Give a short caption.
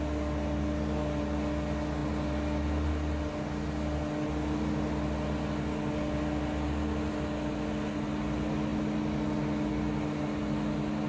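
Steady engine drone of heavy field machinery, a constant hum holding several fixed tones over a rough low rumble.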